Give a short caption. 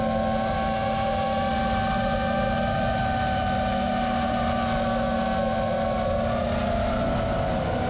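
FPV quadcopter's brushless motors and propellers whining steadily in flight, several tones at once, over a steady noisy rush.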